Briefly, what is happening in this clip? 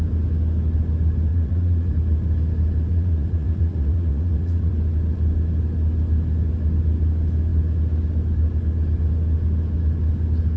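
Steady low rumble of a Class 170 Turbostar diesel multiple unit's underfloor diesel engine, heard from inside the passenger saloon. A faint steady whine sits above it, and a few light clicks come through.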